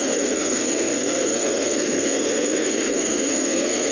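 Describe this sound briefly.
Mountain waterfall cascading over rocks: a steady, unbroken rush of water with a constant high hiss above it.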